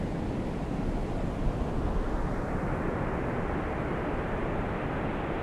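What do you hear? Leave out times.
Steady wash of ocean surf breaking, with wind rumbling on the microphone.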